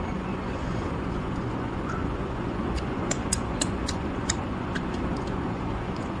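Wet mouth clicks and smacks of a person eating curry with his fingers: a quick run of five or six sharp clicks about three and a half seconds in, over a steady background hiss.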